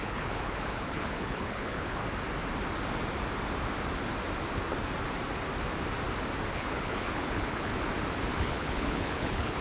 Kalenica, Góry Sowie - forest ambience, wind in high trees
Góry Sowie, Owl mountains, Eulengebirge, forest ambience, sound of the wind
(Sony PCM D50, DPA4060)
powiat dzierżoniowski, dolnośląskie, RP